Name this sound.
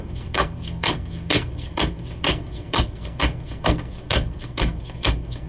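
clicking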